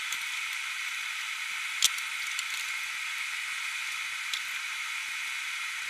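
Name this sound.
time-lapse audio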